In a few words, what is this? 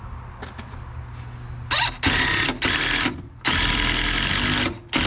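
power drill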